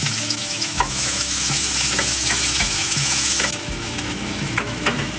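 Freshly added sliced onions sizzling in hot butter in a stainless steel pan, with a spatula scraping and clicking against the pan as they are stirred. The sizzle is loudest for the first three and a half seconds, then eases.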